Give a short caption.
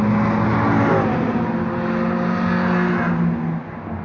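Several cars driven hard down a long straight, engines at high revs, growing from a faint distant hum to loud close passes. Overlapping engine notes drop in pitch several times as cars go by one after another.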